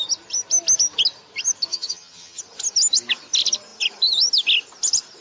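Pleci (white-eye) singing: a fast, almost unbroken run of high, thin chirps and sweeping whistled notes, with only brief pauses.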